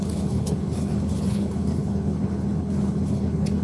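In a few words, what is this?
hum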